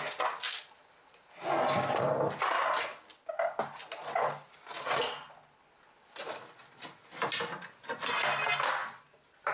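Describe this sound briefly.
Irregular knocks, clinks and scrapes as a heavy water tank base is dragged and levered in over a window sill on a steel cable and straps.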